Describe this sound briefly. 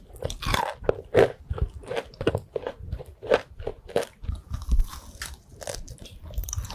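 Close-miked biting and chewing of Turkish roll lokum, nut-filled Turkish delight with crunchy nut pieces and coatings, as a run of crunches and small clicks.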